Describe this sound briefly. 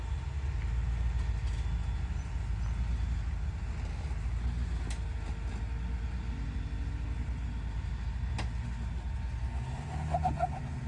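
Engine of a lifted Ford Explorer running at low revs while crawling over rocks, the revs rising and falling with the throttle. A few short knocks and clunks from the rocks and running gear are heard.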